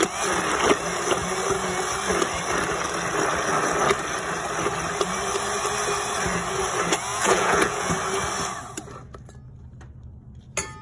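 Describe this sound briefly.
Hand-held immersion blender (burr mixer) running in a narrow stainless-steel insert, pureeing a thick cranberry spread.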